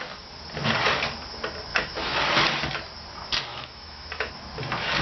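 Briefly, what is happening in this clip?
O27 model train running on three-rail tinplate track: the small locomotive's motor whirring and its wheels clicking and rattling over the rails. The sound swells and fades as the train moves, slows and stops.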